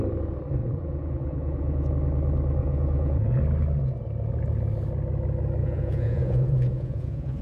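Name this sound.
truck engine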